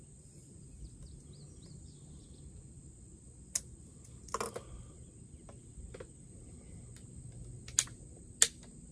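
Scattered light clicks and knocks from a muzzleloading rifle being handled on a wooden bench during cleaning and reloading between shots, with a quick run of small clicks near the end. A faint steady high whine sits behind it.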